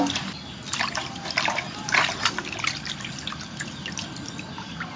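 Water splashing and dripping as a squid's body tube is rinsed by hand in a metal basin of water. The splashes are heaviest between about a half and two seconds in, then give way to scattered drips as the tube is lifted and drains.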